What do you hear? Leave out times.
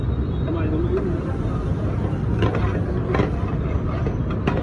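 Steady low rumble of a busy street-food stall.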